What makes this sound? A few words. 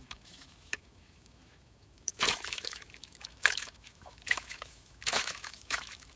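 water splashing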